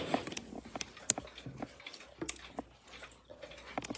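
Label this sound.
handling noise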